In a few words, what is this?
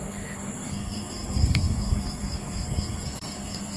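insect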